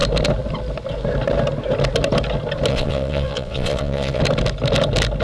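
Wheeled dog-sled training rig rolling fast behind a husky team over a rough dirt and grass track: a steady rumble and rattle from the wheels and frame, crossed by many sharp clicks and knocks from the bumpy ground.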